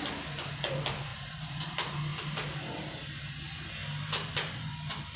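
Sharp knocks, like hammer blows, scattered at first and then coming about three a second near the end, over a steady low hum.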